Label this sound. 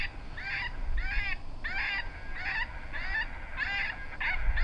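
predator call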